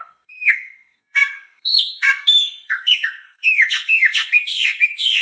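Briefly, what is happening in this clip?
Chopi blackbird (pássaro preto) singing: a few separate calls.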